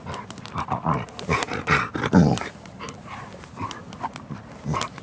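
A pet dog making whining, grumbling vocal sounds with gliding pitch, loudest about one and a half seconds in, among sharp clicks of chewing as it is fed a bite of food.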